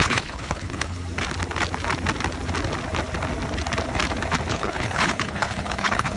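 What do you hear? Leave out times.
Semi truck running down a wet highway: rushing wind and road spray with crackly buffeting on the microphone, over the low, steady drone of the straight-piped Cat C15 diesel.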